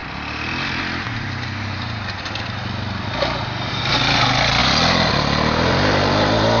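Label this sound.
motorcycle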